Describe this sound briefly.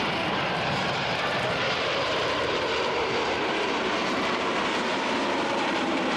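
Four Kawasaki T-4 twin-turbofan jet trainers flying past together in formation, a loud, steady jet engine noise.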